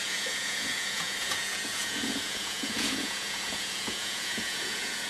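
Steady hiss from a Nordmende Transita transistor radio's loudspeaker, the set powered and running with no station tuned in, its newly fitted transistors amplifying.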